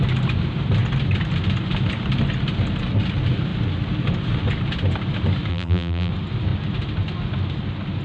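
Rain pattering on a vehicle's windshield and roof, heard from inside the cabin over the low rumble of the moving vehicle. The sound cuts out for an instant near the end.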